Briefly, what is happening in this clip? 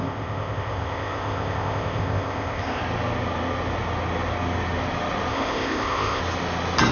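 Scrap metal being thrown into a yard bin: two loud crashes.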